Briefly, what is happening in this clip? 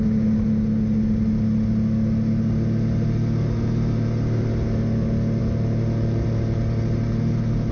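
Yamaha MT-09's three-cylinder engine through a Scorpion full exhaust system, running at steady cruising revs.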